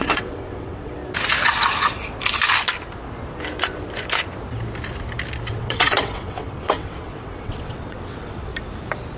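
Handling noise from a chainsaw repair: sharp clicks and two short rattling scrapes of a screwdriver and the plastic recoil starter cover being handled and fitted back onto a Stihl 090 chainsaw, then scattered single clicks.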